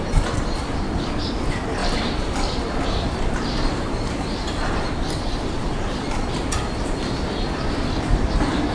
Buzludzha, Bulgaria, inside hall - Buzludzha, Bulgaria, large hall 4
Part four of the concert of remnants of the house of communism
15 July 2019, 12:36